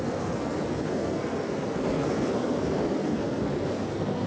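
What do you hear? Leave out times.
Steady rushing of whitewater pouring over a low-head river dam and churning below it.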